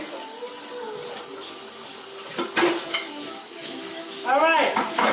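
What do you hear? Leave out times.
A pot of soup simmering on a stove with a steady low sizzle, the heat just turned up, while a plate and utensils clink a few times.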